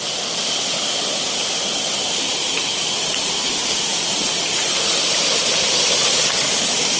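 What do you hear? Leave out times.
Water rushing steadily as a small stream cascades between boulders into a pool, with a few faint ticks.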